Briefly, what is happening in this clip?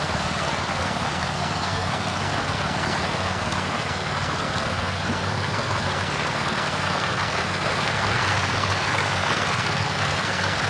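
Thousands of hybrid magur catfish crowding at the pond surface to feed, splashing and thrashing in a dense, steady patter like heavy rain.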